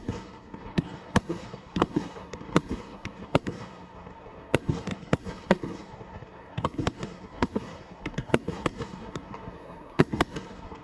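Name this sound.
fireworks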